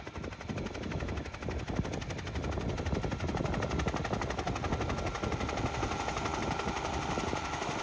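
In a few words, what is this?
helicopter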